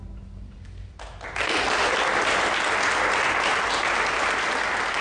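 The last of a string quartet's final chord fades away, then audience applause starts about one and a half seconds in and carries on steadily.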